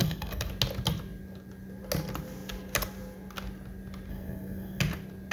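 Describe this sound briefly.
Typing on a computer keyboard: quick, uneven runs of key clicks with short pauses between words, over a faint steady low hum.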